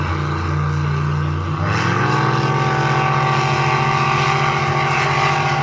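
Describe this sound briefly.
Racing boats' inboard engines running hard as two boats race side by side.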